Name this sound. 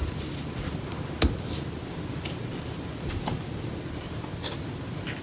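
knife chopping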